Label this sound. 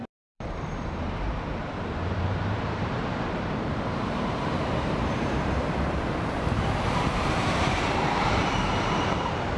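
traffic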